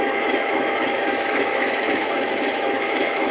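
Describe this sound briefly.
Diesel locomotive engine idling steadily.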